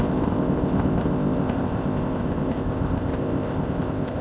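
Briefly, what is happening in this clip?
Car cabin noise while driving at motorway speed: steady tyre noise on the road with a low engine hum.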